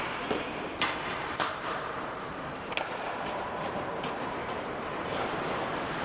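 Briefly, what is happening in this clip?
Ice hockey play.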